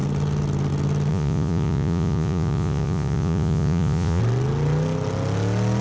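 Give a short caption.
Motorboat engine under way.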